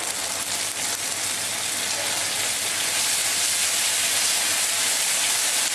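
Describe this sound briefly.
Sliced pork sizzling steadily in hot oil in a wok while a spatula stirs it, with a few faint scrapes and taps. It is frying down with oyster sauce, soy sauce and sugar until the pan goes dry and sticky.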